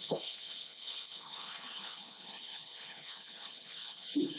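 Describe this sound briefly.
Chicken and sliced vegetables sizzling in a hot stainless steel skillet with a steady hiss, stirred with a spatula, with a few brief scrapes.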